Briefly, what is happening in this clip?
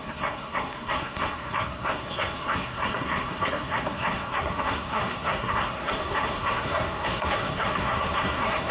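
Steam locomotive No. 242 working a train.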